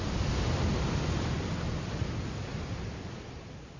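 Steady rushing noise with a deep rumble underneath, like wind or surf, fading slowly near the end.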